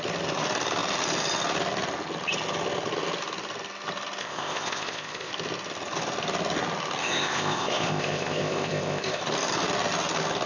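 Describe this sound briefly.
Cordless KitchenAid electric hand mixer running steadily, its beaters creaming butter and brown sugar until light and fluffy.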